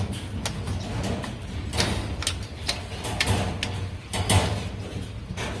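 Asian palm civet eating a whole raw fish on a wire-mesh cage floor: irregular sharp clicks, crunches and knocks as it bites and handles the fish.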